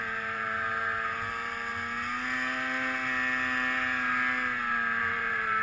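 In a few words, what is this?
snowmobile engine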